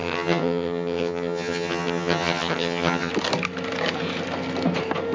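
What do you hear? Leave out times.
Skid-steer-mounted Halverson HWP 150 firewood processor working logs.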